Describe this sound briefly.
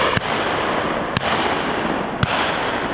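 Shotgun shots fired along a line of guns at high driven birds: about a dozen sharp cracks, some in quick pairs, each rolling away in a long echo off the wooded bank.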